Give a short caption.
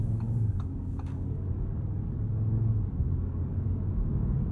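2022 Audi RS 3's 2.5-litre turbocharged inline five-cylinder, fitted with the RS sport exhaust, heard from inside the cabin while driving.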